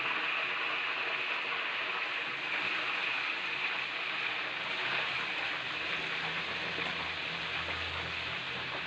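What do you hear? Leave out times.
Marinated chicken pieces being deep-fried in hot oil in a wok.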